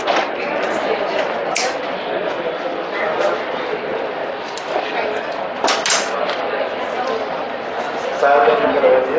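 Low chatter of people in a hall, broken by a few sharp clicks: one at the start, one about one and a half seconds in, and two close together around five and a half seconds in. A voice speaks briefly near the end.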